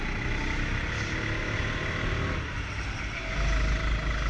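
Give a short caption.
Go-kart running laps, its motor's pitch rising and falling over and over above a steady high whine and low rumble.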